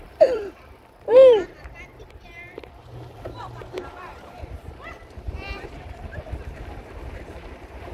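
Short voiced calls, the loudest a rising-and-falling one about a second in, followed by fainter scattered voices, over a low rumble of wind and rolling noise from riding a bicycle.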